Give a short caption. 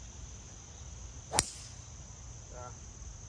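Steady high-pitched insect chirring in the background.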